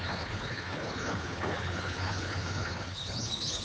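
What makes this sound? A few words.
birds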